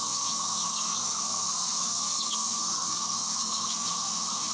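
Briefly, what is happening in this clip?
Steady high-pitched insect drone with a lower steady hum beneath it. Short chirps of American goldfinches at the feeders are scattered over it.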